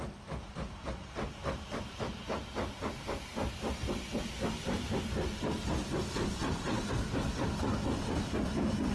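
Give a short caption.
Steam locomotive working a train, its exhaust beats coming quicker as it gets away, with steam hiss.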